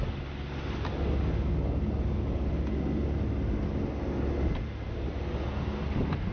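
A sailboat's motor running steadily under way, a constant low hum, with water rushing along the hull and wind on the microphone.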